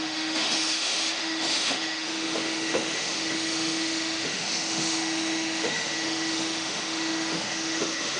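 Vacuum cleaner running steadily with a constant hum, its hose nozzle sucking lint and dust out of a tumble dryer's exhaust duct and base. The suction hiss surges louder twice, about a half and one and a half seconds in, and there are a few small clicks.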